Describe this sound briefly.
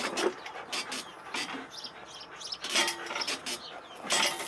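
Springpole rig creaking and clicking over and over as a dog hangs from the rope and tugs on it.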